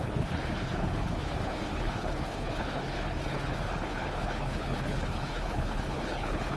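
Wind on the microphone and water lapping at the shore, a steady rushing noise, with a faint steady low hum through the middle.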